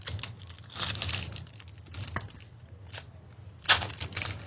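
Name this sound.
card pack wrapper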